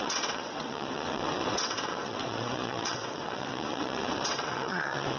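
Heavy-duty hydraulic floor jack being pumped to lift a car: a sharp metallic click with each stroke of the handle, about one every second and a half.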